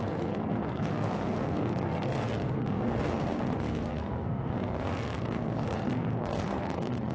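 Rokot rocket's first-stage engines during ascent: a loud, steady deep rumble with irregular crackling on top.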